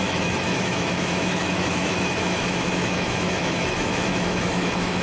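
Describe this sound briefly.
Heavy-duty vertical lathe running, its big table turning a large steel ring under the cutting tool: a loud, steady mechanical drone with a low hum.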